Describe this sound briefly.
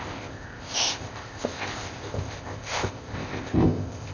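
Soft rustling of clothing as a bathrobe is taken off.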